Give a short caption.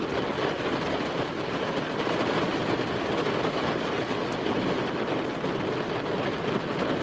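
Steady rain on the car's roof, heard from inside the cabin as an even hiss.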